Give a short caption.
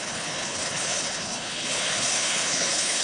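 Small gas-turbine engines of a large RC Concorde model jet running steadily at low power as it taxis on the grass: an even rushing noise.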